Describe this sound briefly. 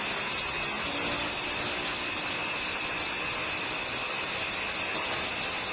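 Sport motorcycle engine running hard at speed, its pitch rising and falling through the corners, under a heavy rush of wind over the onboard microphone.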